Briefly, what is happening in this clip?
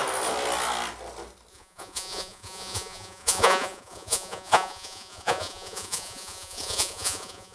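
Two Beyblade Burst tops, Spriggan Requiem and Judgement Joker, spinning in a plastic stadium.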